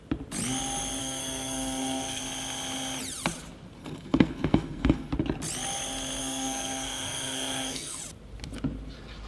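Stick blender running in two bursts of about three seconds each in soap batter in a plastic jug, the motor winding down at the end of each burst. Between the bursts comes a cluster of loud knocks, the blender head striking the jug, and one more knock near the end as the blender is set down in the jug.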